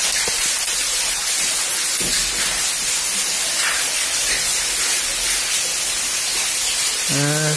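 A steady, even rush of falling water from a waterfall.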